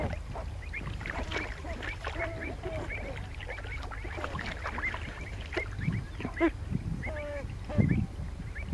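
A flock of waterbirds calling at once: many short honking and quacking calls overlapping without a break, over a low steady rumble.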